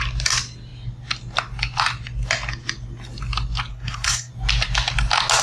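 Computer keyboard being typed on: a run of irregular, quick keystroke clicks as a command is entered, over a faint steady low hum.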